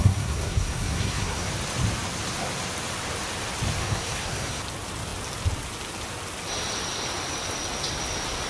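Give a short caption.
Steady rain falling, with low rumbles of thunder.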